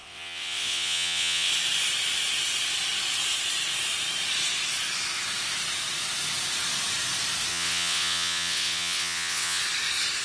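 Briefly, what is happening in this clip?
BR Standard Class 5 steam locomotive 73082.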